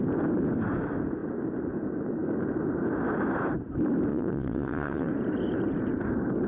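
Wind rushing over the microphone of a paraglider's onboard camera in flight: a loud, steady rumble that drops out for a moment about four seconds in.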